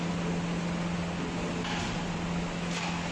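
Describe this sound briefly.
Carrom striker flicked across a carrom board, clacking against the wooden carrom men, with several short sharp clicks.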